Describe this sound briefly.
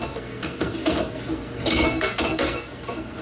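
Metal pots and utensils clattering and scraping in a run of sharp knocks and rings, as cooked elbow macaroni is handled into a pan of cheese sauce.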